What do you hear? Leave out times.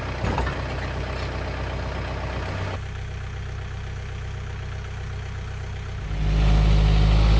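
Gas chainsaw running at full throttle while crosscutting a large American chestnut log, its pitch dipping several times as the chain bites into the wood.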